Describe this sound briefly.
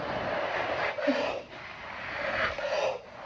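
A person blowing hard on wet acrylic pour paint, breath pushing the paint outward into a bloom: a series of about seven long, hissing puffs with short pauses between them. The way the paint is blown decides how many peacock cells come up.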